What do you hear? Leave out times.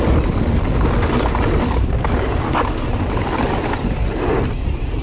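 Wind rumbling on the microphone of a mountain bike riding down a dirt trail.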